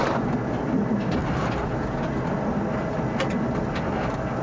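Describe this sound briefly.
Tram running along snow-covered track, heard from inside the driver's cab: a steady rumble of wheels on rails and motors, with scattered sharp clicks.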